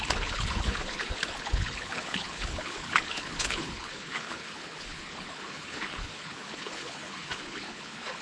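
River water running steadily over rocks, with scattered sharp clicks of stone on stone.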